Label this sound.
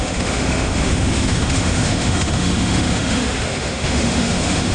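vehicle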